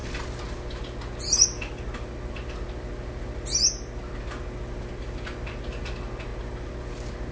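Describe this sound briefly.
Gouldian finches giving short, high calls.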